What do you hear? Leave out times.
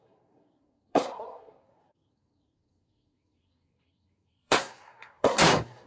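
A string of gunshots at an outdoor range: about a dozen sharp reports, each with a short echoing tail, irregularly spaced with some in quick pairs.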